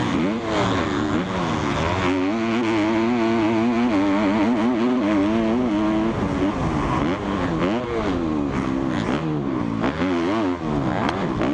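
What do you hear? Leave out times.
Motocross bike engine heard from on board at full race pace, revving up and dropping back again and again as the rider works the throttle and shifts through the gears, with short knocks from the bike hitting the rough track.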